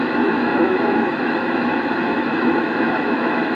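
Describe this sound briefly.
Steady hiss and static from a Yaesu transceiver's speaker, receiving 27.005 MHz (CB channel 4) with no clear voice coming through. The noise is even and dull, without treble.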